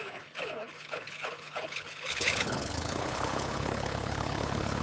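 A single-engine propeller light aircraft's piston engine sets in about two seconds in and runs steadily. It follows a series of short swooping sounds.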